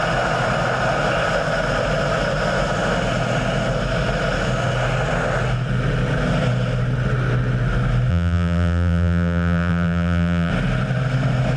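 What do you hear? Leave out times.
Model aircraft engine running loudly and steadily, with a low hum and its overtones holding nearly level throughout.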